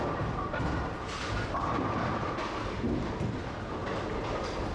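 Bowling-centre din: bowling balls rumbling down the lanes, with a few sharp knocks of balls and pins striking.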